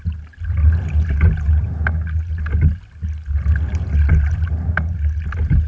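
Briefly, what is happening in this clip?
Sliding-seat rowing wherry under way.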